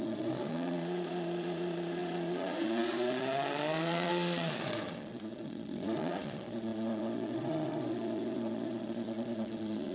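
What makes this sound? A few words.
aircraft engine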